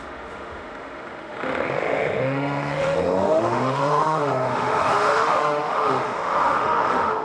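Alfa Romeo Giulia with its muffler and resonator deleted accelerating away hard: the exhaust note climbs in pitch, drops briefly at an upshift about halfway, climbs again, then fades as the car drives off.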